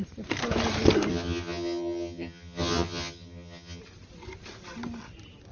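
Crumpled packing paper and plastic wrap rustling and crinkling as hands dig through a shipping box, loudest about half a second in and again about two and a half seconds in. A short held hum from a voice sounds between them.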